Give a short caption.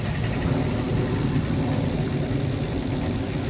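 A 4.75-inch gauge ride-on scale train running past on its track, with a steady mechanical rumble.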